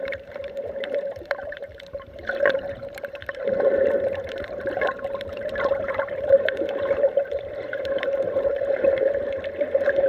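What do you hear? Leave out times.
Water sloshing and surging, heard from just under the surface through an underwater camera's case, with scattered crackling clicks and a steady hum.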